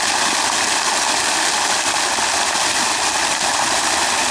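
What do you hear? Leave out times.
Steady, unbroken rush of running water.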